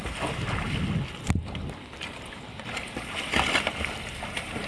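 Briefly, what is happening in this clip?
Water splashing and sloshing as a person climbs out of the water back onto a swamped fishing kayak, with a few sharp knocks. Wind buffets the microphone throughout as a steady low rumble.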